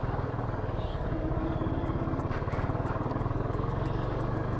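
Motorcycle engine idling steadily with an even, fast pulse.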